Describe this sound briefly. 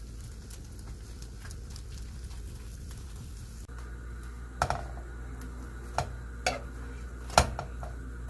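Butter sizzling in a nonstick frying pan with slices of bread frying in it.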